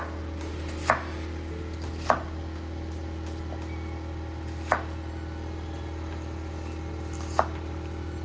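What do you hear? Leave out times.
A kitchen knife cutting through onion and knocking on a cutting board.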